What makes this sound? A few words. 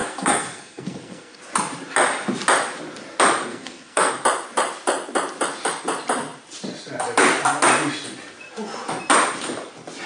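table tennis ball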